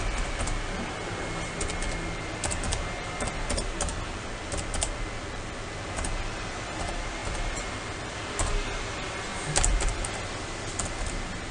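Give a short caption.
Laptop keyboard keys pressed one at a time, faint scattered clicks as each key is tested.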